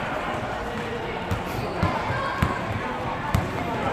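Basketball being dribbled on a hard indoor court, a few separate thuds in the second half, with voices in the background.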